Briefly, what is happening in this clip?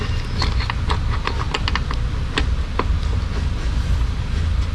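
Clicks and light metallic rattles of a throttle body.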